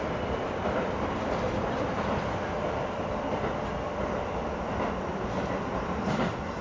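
Keisei 3000 series electric train running at speed, heard from inside the front car: a steady rumble of wheels on rails, with a clack from the rail joints about five and a half seconds in.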